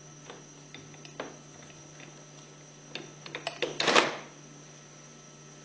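A brass plunger pump head is slid over the ceramic plungers and seated against the crankcase of a Hypro 2400 Series pump. It gives scattered light clicks and then a cluster of metal knocks about three to four seconds in, the loudest just after four seconds. A steady low hum runs underneath.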